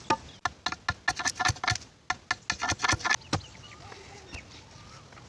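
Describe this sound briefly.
Machete chopping green bamboo.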